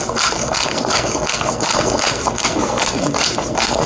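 Hand pepper grinder being twisted, cracking black pepper in a steady rhythm of gritty grinding clicks, about three strokes a second.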